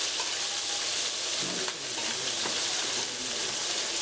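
Snails sizzling in very hot oil, a steady loud hiss as they are sautéed and stirred in the pan.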